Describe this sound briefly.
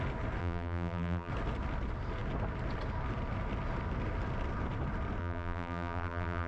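Wind rushing over a bike-mounted camera's microphone as a racing bicycle rides at about 25–30 mph.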